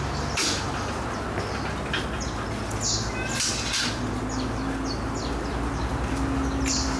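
Night ambience: short, high-pitched chirping calls from night animals repeat over a low steady hum. A few sharp clicks stand out, the loudest about half a second in, then two close together in the middle and one near the end.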